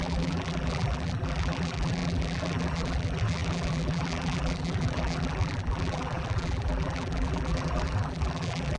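Bass boat running at speed across open lake water: a loud, steady rush of wind buffeting the bow-mounted microphone over the boat's motor and hull noise. Faint regular slaps come about twice a second as the hull runs through the chop. The sound cuts off suddenly near the end.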